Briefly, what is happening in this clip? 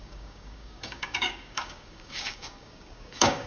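Mechanical clicks and knocks of a manual heat transfer press as its heat platen head is moved over the lower plate and its handle worked.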